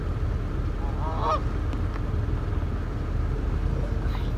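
A goose honks once, about one and a half seconds in, over a steady low rumble.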